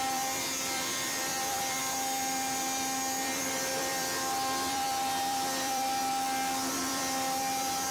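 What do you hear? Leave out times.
Rotary collider mill running at about 5000 rpm: a loud, steady mechanical whine with several constant tones over a rushing noise.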